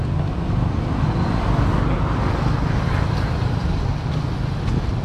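Steady street traffic noise from passing motor vehicles, with a continuous low rumble.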